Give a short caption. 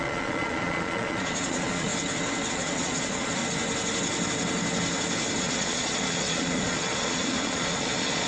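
Metal lathe running with its chuck spinning while the tool faces the back of a small cylinder end plate: a steady machine whine with cutting noise.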